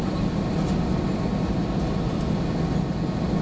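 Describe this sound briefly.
Steady cabin noise inside an Airbus A321 airliner: a constant low drone from the engines under a rush of air, with no change in level.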